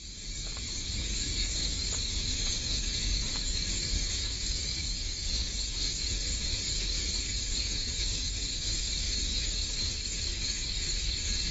Beitou, Taipei - Cicadas
Cicadas, Frogs calling, Sony PCM D50 + Soundman OKM II
北投區, 台北市 (Taipei City), 中華民國, 22 June 2012